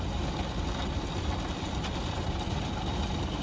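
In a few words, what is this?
car wash dryer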